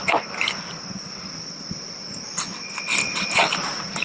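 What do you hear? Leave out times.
Knife slicing a tomato on a plastic cutting board: scattered soft cuts and sharp knocks of the blade on the board.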